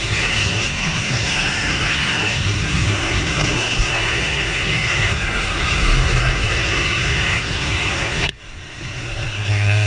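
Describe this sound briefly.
Racing kart engine heard on board, its pitch rising and falling over and over as the kart speeds up and slows for corners.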